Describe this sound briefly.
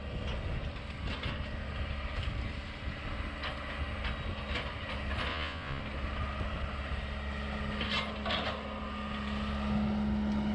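John Deere 120 excavator's diesel engine running steadily while it works the brush pile, with scattered cracks and crunches of wood.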